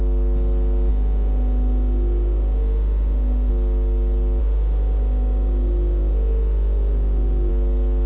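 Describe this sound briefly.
Steady electrical mains hum with a stack of even overtones over a light hiss. Nothing else sounds.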